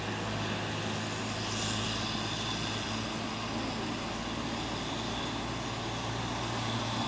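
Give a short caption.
Heavy diesel trucks grinding up a steep, winding hill, their engines straining under load, with the engine pitch rising and falling as they pull up the grade.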